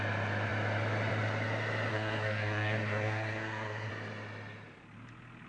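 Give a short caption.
New Holland M135 tractor's six-cylinder diesel running steadily under load while ploughing, slowly getting louder.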